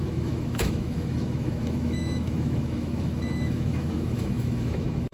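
Commercial Speed Queen dryer being restarted: its door shuts with a sharp bang about a second in, then the control panel gives two short beeps as the time is set, over the steady hum of running laundry machines.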